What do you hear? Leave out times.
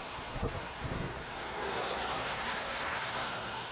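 Road and wind rush from a moving vehicle, swelling several times as oncoming container semi-trucks pass close by, each pass a whoosh of air and tyre spray off the wet, slushy road.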